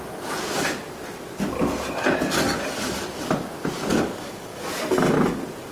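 Metal clunks, clicks and scraping as a manual window regulator is shifted and lined up against its bolt holes inside the door of a 1996 Ford F-150, with a longer rub about four and a half seconds in.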